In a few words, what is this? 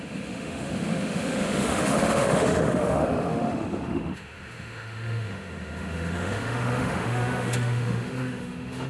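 pickup truck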